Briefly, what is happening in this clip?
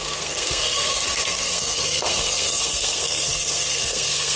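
Ginger-garlic paste sizzling in hot ghee in a pressure-cooker pot while it is stirred, a steady frying hiss that slowly grows louder.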